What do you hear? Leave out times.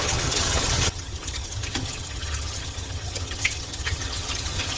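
Panko-breaded pork cutlets shallow-frying in oil in a frying pan: a steady sizzle with scattered crackles and pops.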